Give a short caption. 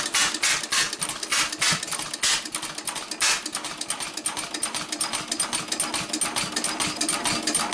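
1913 Stickney 1 3/4 HP hit-and-miss engine running, its valve gear and igniter clattering in a rapid, even rhythm.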